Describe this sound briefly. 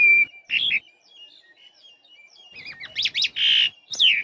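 Black-collared starling calling.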